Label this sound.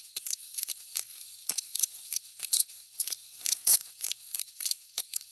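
rubber-band loom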